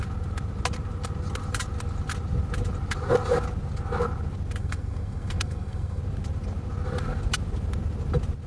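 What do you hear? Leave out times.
Steady low vehicle hum with a few steady tones above it, and many scattered sharp ticks.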